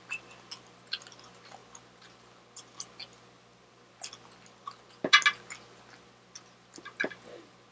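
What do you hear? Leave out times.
Close-up eating sounds: a metal fork clicking and scraping against a plate, with chewing of soft fish and rice between.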